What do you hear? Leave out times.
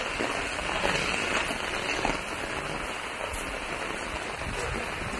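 Heavy rain falling steadily, a dense hiss of drops hitting the ground and surfaces.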